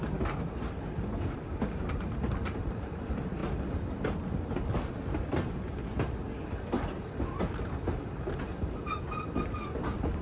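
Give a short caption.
Heritage passenger carriages rolling on the track behind a steam locomotive, a steady rumble with frequent clicks as the wheels cross rail joints.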